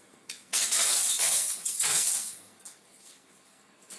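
Glass of a framed picture being smashed: a sudden loud crash just under a second in, then two more crashes of breaking glass, dying away over about two seconds.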